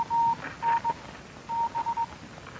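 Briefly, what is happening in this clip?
Morse code coming in over a radio set: a single steady beep keyed on and off in short dots and longer dashes, with a few faint clicks and rustles.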